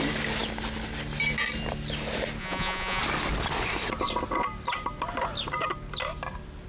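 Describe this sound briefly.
Rummaging in a fabric backpack.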